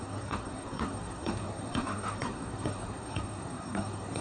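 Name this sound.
clicks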